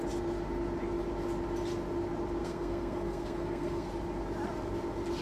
Soundscapes > Urban
Berlin - Metro Zoem 2
I recorded this while visiting Berlin in 2022 on a Zoom field recorder.
fieldrecorder, public-transport, traveling, berlin, germany